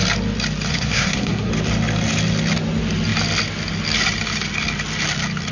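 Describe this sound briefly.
Small 6-volt DC motor spinning a razor-blade cutter at speed, running with a steady hum while the blade scrapes through grass stems, which are being cut.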